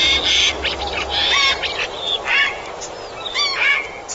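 Birds calling: a series of short chirps and arched whistled notes, one every second or so.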